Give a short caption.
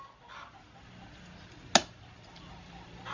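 Cleaver chopping raw chicken on a wooden chopping board.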